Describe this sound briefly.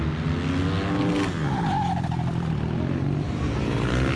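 Several racing motorcycles running hard through a tight course, their engines revving up and dropping back again and again through gear changes and corners.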